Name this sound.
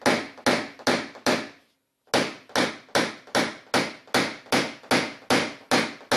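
tap-down tool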